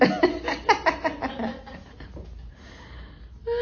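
A woman laughing in a quick run of short bursts for about a second and a half, then a drawn-out vocal sound that slides down in pitch near the end.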